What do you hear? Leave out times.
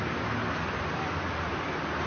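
City street traffic noise, steady and gradually growing louder.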